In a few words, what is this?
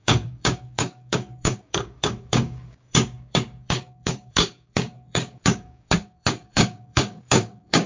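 hammer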